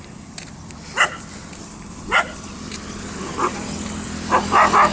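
Street dogs barking: a few separate barks, then a quick run of louder barks near the end.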